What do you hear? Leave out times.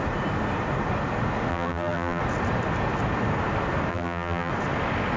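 Steady outdoor rushing roar with no distinct events: wind on the camcorder microphone over the distant hum of port traffic.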